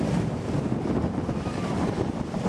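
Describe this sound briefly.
Wind buffeting the microphone, a steady rough rumble, over the wash of small waves breaking on the shore.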